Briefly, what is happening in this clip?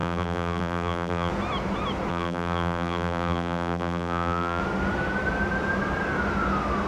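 Emergency vehicle siren wailing.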